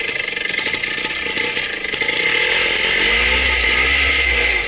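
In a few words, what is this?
motorcycle engine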